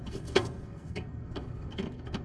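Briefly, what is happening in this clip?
Scattered clicks, taps and metallic clinks of hand tools, screws and wiring being worked inside a sheet-metal air handler's control panel, over a steady low hum.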